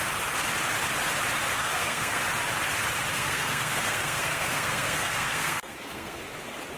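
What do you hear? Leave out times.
Turbulent floodwater pouring over a road edge and churning through rapids: a loud, steady rush of water that starts and stops abruptly.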